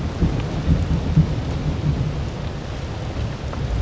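Steady rain with a low, continuous rumble of thunder.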